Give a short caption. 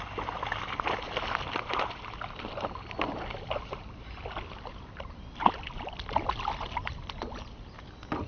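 A small bass being reeled in and landed from a plastic kayak: splashing and thrashing at the water surface beside the hull, with the fishing reel cranking.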